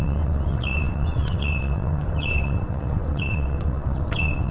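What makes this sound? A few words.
bird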